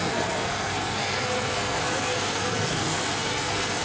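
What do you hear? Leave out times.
Hot rivet welding machine hissing steadily while its heated riveting tips are pressed onto a plastic car trunk side trim panel.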